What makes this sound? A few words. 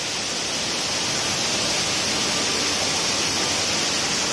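waterfall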